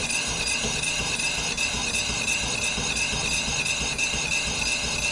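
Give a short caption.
Bevel of a round slicer knife being ground on the ADEMS Slicer's spinning 125/100-grit diamond grinding wheel: a loud, steady, high-pitched grinding whine.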